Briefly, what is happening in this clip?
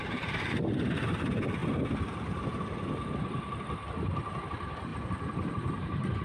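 Motorcycle engine running as the bike rides along at low speed, under uneven wind rumble on the microphone, with a faint steady whine throughout.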